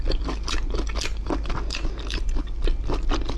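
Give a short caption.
A person chewing shrimp right at a clip-on microphone: a close, steady run of small wet clicks and crunches.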